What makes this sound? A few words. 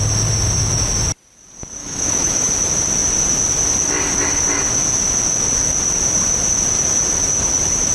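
insects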